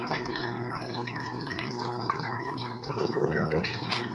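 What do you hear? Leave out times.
Water running down a plastic rain-gutter sluice box over ribbed matting, trickling and dripping with many small splashes, over the steady low hum of a large sump pump recirculating the water.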